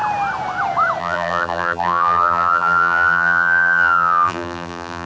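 Emergency vehicle siren: a rapid yelp of about four to five rising-and-falling sweeps a second over a slowly falling tone, turning into a longer wail, then cutting off abruptly near the end.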